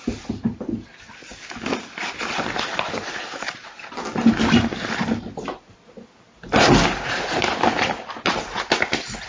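Kittens running and playing on a carpeted floor: irregular scuffling, scrabbling and soft thumps, with a louder scramble about six seconds in.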